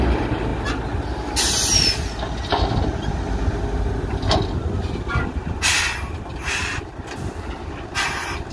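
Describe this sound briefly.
Diesel tipper trucks running.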